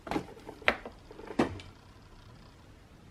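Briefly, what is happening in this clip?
Irregular light clicks and knocks of a screwdriver and fingers working a small rubber boost hose on and off a fitting by an engine's throttle body.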